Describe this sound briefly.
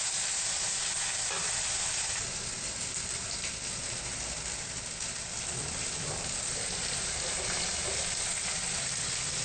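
Diced potatoes and pointed gourd sizzling in hot oil in a non-stick wok, with a few knocks of a wooden spatula stirring them.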